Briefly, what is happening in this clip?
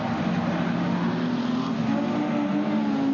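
Several speedway street sedan race cars racing together, their engines running at high revs with overlapping notes that rise and fall in pitch as they go by.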